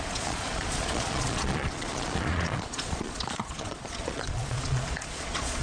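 A labradoodle crunching and chewing a bone treat: a run of sharp cracks and clicks, with the two loudest crunches about one and a half and two and a half seconds in.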